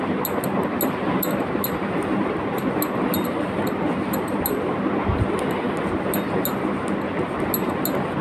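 Metal knitting needles clicking and tapping lightly and irregularly as stitches are worked in wool, over a steady background hiss.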